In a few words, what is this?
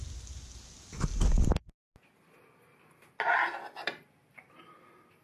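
cookware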